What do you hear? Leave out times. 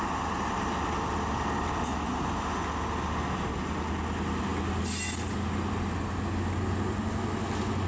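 CrossCountry HST pulling out.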